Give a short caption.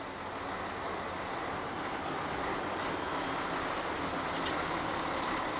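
Lorry's diesel engine running as the truck reverses slowly to a loading bay.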